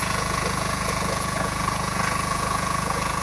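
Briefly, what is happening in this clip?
Small engine running steadily without change in pitch.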